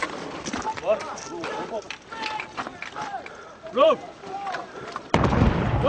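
Men shouting in short calls, the loudest about three and a half seconds in, over scattered sharp cracks. The sound turns abruptly louder and fuller shortly before the end.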